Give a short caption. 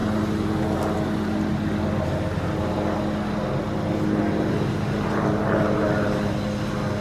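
A motor vehicle engine running steadily.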